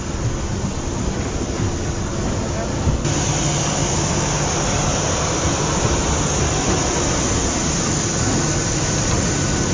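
Steady running noise of a parked Boeing 737 on the apron, heard from its doorway. About a third of the way through it steps up with a strong high hiss as the open air outside the door is reached.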